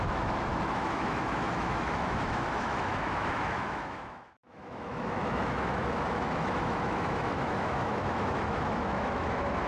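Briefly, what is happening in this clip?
Amtrak passenger train passing through the station at speed, sounding its horn as the Amfleet cars rush by with a rumble and wheel clatter.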